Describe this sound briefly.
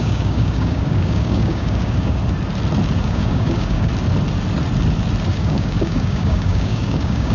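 Inside a car driving on wet streets: a steady low rumble of the car and its tyres on the wet road, with the hiss of rain and spray on the car.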